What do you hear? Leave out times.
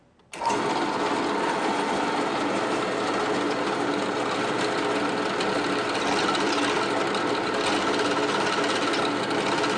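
A few light clicks.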